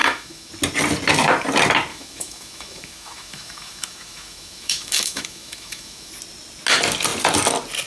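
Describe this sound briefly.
Small metallic clicks and rattles of pliers and wires being handled at a water pump motor's terminal box, coming in three short clusters.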